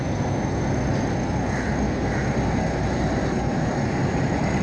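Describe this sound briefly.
ALCO diesel locomotive running past while shunting a passenger coach rake.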